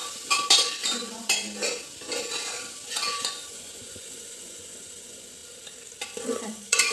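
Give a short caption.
Metal ladle stirring and scraping spice masala frying in a pressure cooker, with repeated scrapes and clinks against the pot in bursts over a steady sizzle. The stirring strokes come in short runs, with a stretch of sizzle between them.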